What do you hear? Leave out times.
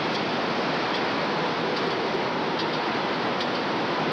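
Steady city street noise of traffic, an even hiss-like din with a few faint scattered clicks.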